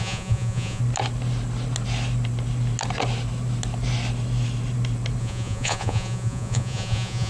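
Computer mouse button clicking about eight times at irregular intervals, sharp single clicks over a steady low hum.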